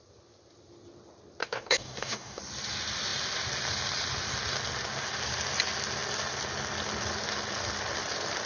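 Walnuts and dried fruit sizzling in hot oil in a metal pan. It starts after a few sharp clinks about one and a half seconds in, runs steadily, and cuts off suddenly near the end. A brief metallic clatter follows just before the end.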